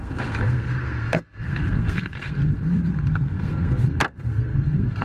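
Rustling and a few light knocks as bedding and gear are handled in the open rear of a minivan, over a low rumble.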